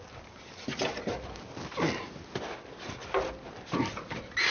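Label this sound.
cordless drill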